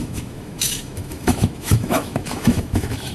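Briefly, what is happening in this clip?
Clear packing tape and a paper-backed FRAGILE sticker being peeled and torn off a cardboard box, in irregular crackling rips and clicks.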